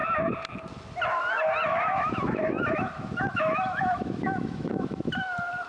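Rabbit hounds baying and yelping on a rabbit's trail, several voices overlapping, thickest about one to three seconds in.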